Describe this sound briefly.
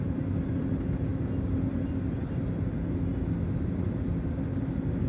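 Airliner cabin noise on the approach to landing: the wing-mounted jet engine and the rushing airflow heard from a window seat, a steady, loud rumble with a constant low hum.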